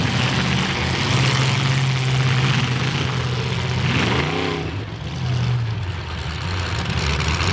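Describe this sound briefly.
Engines of several demolition derby cars revving and running, their pitch rising and falling again and again as the cars accelerate and back off.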